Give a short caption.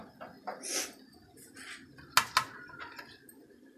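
Glass dish being handled and set down on a table.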